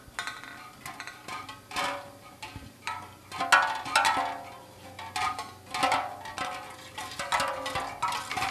Bolton Hill, Baltimore, MD, USA - Cans
Strapping together aluminum cans on wooden dowels to dry.